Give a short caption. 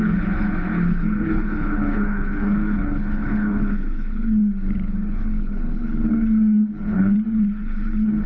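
Kia ProCeed rally car's engine, heard from inside the cabin, revving up and falling back again and again as it is driven hard through the stage.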